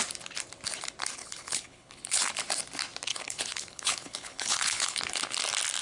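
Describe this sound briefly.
Crinkly packaging being handled while unpacking trading cards.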